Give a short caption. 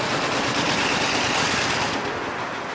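Road traffic going past.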